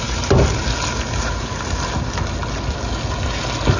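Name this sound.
frying food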